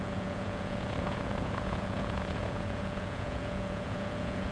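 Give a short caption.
Motorboat engine running steadily with the boat underway: a constant drone with a held hum, over a continuous rush of water and wind.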